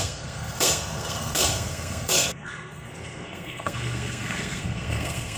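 Four hammer blows on a brick gate pillar, evenly spaced about three-quarters of a second apart, knocking the brickwork loose. Only fainter small knocks follow.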